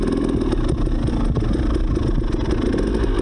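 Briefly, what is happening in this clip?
Dirt bike engine revving up and down under the throttle as it is ridden over rough trail.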